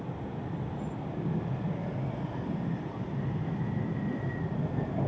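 Street traffic: motorbikes and cars running around a roundabout, a steady low rumble that grows a little louder about one and a half seconds in.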